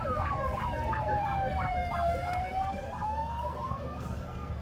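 Ambulance siren sounding on a Code 1 emergency response, playing a fast yelp of about four sweeps a second together with a slow rising and falling wail. The yelp stops about halfway through, and the wail fades near the end as the ambulance moves off.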